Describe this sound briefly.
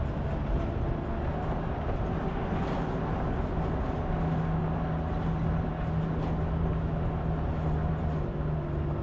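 A vehicle engine running steadily under a rush of road and wind noise, its pitch drifting up and down a few times as the speed changes.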